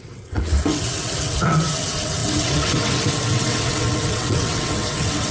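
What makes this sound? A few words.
water tap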